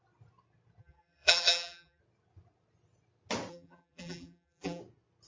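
Spoon clinking twice in quick succession against a glass bowl with a brief ringing, followed by three duller knocks spaced a little under a second apart.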